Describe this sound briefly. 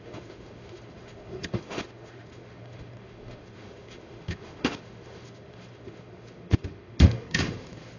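Scattered knocks and clicks of small objects being handled on a table.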